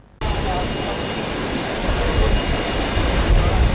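Wastewater gushing from a pipe and splashing into a foamy drainage channel: a steady rushing noise with a deep rumble. It starts abruptly about half a second in.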